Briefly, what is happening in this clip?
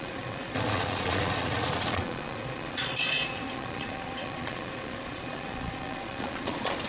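Electric arc welding in a series of short welds.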